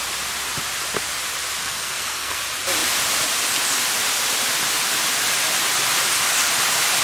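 Steady rushing of a rainforest creek and its small waterfall, louder from about two and a half seconds in. Two light taps near the start.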